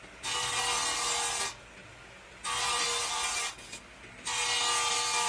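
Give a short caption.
Circular table saw ripping thin wooden boards.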